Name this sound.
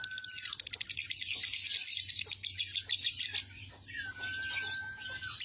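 lovebird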